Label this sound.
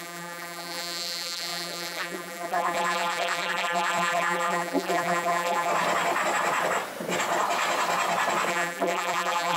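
scratchcard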